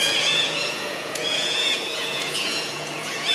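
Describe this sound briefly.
Repeated high-pitched animal calls, in quick runs of short arching chirps, with a faint low hum underneath at times.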